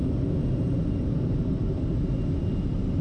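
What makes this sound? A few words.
airplane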